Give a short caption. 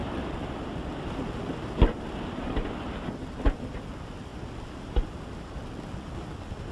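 Steady hiss that fades slightly.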